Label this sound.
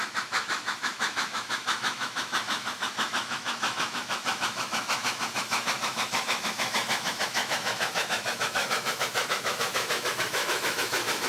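steam locomotive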